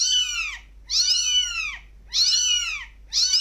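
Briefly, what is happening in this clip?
Very young kittens meowing over and over.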